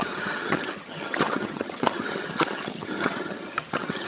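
Footsteps on a dirt forest trail, with a sharp click about every second and smaller scuffs between them.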